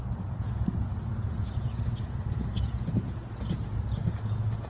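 Hoofbeats of a ridden horse cantering on grass and dirt, irregular dull thuds over a steady low rumble.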